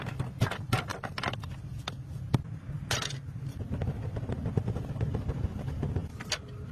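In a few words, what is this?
wood handling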